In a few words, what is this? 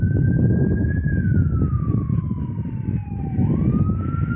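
siren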